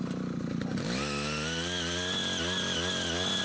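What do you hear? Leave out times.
Small 5 HP petrol engine of a mini rotary tiller running under load as its six rotary tines churn orchard soil.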